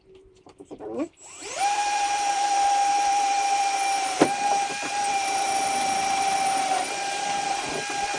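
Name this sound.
power drill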